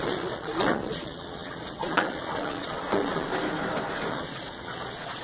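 Water running steadily from an open overhead pipe and splashing, with a few brief louder knocks.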